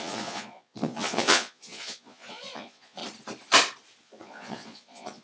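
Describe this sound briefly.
Irregular bursts of ripping and tearing packaging, with sharp rips among them, as a sealed trading-card case and its wrapping are torn open.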